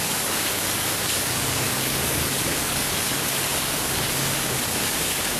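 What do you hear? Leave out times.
Steady rain during a thunderstorm.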